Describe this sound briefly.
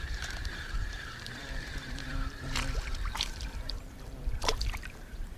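Water sloshing and splashing beside a packraft as a small roach is brought in on an ultralight spinning rod.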